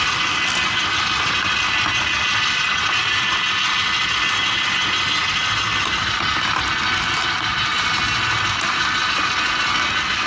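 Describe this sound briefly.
Vertical slow (masticating) juicer running: its motor and gearbox give a steady whine. Scattered sharp cracks come through as the auger crushes the carrots and celery being fed into the chute.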